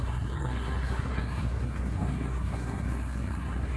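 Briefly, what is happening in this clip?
Boat under way at sea: a steady low engine rumble under the rush of water along the hull and wind on the microphone.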